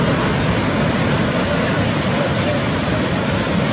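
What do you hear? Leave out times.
Breaking surf and whitewater washing around the wading fishermen, a steady dense rush, with indistinct voices of the crew mixed in.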